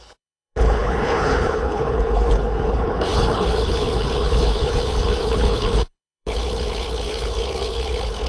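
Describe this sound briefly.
Bicycles riding along a paved country road: steady wind and tyre noise on the microphone.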